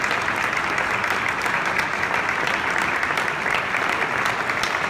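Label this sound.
audience applause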